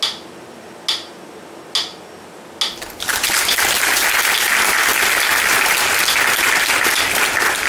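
Evenly spaced sharp clicks, a little under one a second, then about three seconds in a burst of applause that lasts about five seconds and fades near the end.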